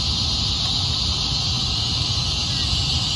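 Steady outdoor ambience: a constant high-pitched insect chorus, with a low rumble beneath.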